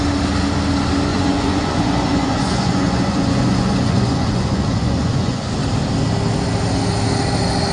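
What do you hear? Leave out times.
A self-propelled John Deere forage harvester chopping maize, together with the tractors hauling alongside it. The sound is a steady, loud diesel engine drone with a humming tone over the rush of the chopper and crop.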